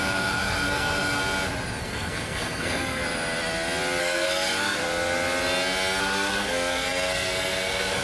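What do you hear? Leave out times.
Onboard sound of a Mercedes Formula 1 car's turbocharged V6 hybrid engine at full throttle on a qualifying lap.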